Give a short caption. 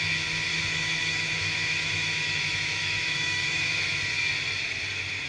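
Snowmobile engine running steadily at trail-riding speed, heard from on board the sled.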